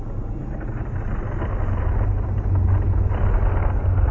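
LEGO toy train running on plastic track, a steady low rumble from its motor and wheels that grows louder as it comes closer.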